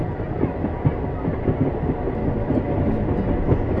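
Passenger train running along the track, a steady rumble with the clickety-clack of wheels over rail joints, heard from on board.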